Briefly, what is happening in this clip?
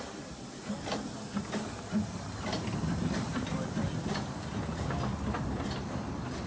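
A Bagnall 0-4-2T narrow-gauge steam tank locomotive moving slowly past, with a steady hiss of steam over irregular clanks and clicks from its wheels and motion.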